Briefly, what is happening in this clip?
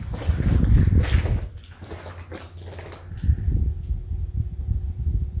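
Footsteps crunching on loose gravel and rubble.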